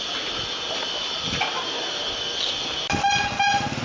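Two short toots of a motorbike horn near the end, over a steady high-pitched hiss.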